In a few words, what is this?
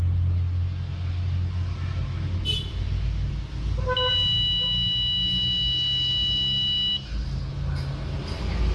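buzzer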